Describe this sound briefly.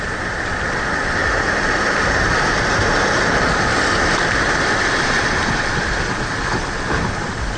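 Small waves washing and breaking over shoreline rocks, a steady rushing noise.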